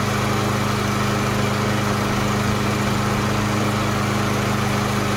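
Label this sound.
lawn mower engine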